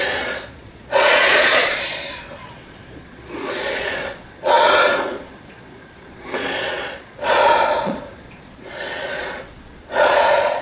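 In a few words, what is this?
breathing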